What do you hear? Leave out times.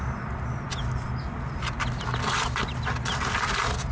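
Six-day-old chicks peeping with many short, high cheeps throughout.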